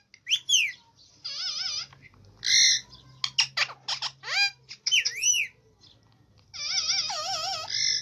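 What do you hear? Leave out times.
Indian ringneck parakeet chattering.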